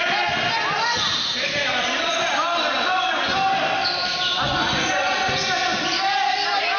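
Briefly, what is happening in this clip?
Basketball game in play: a ball bouncing on the court among players' calls and shouts, echoing in a large hall.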